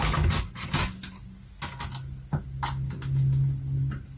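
Tupperware Mandoline Junior slicer cutting a cucumber end held in its remnant holder: a few separate short clicks and scrapes as the holder is pushed over the blade, with a faint low hum from about halfway.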